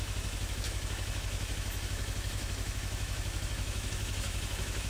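Kawasaki Ninja 300's parallel-twin engine idling steadily, with an even, rapid pulsing rumble.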